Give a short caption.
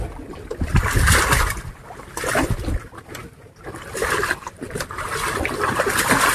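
Water splashing and trickling around a boat, rising and falling in irregular surges, with scattered knocks.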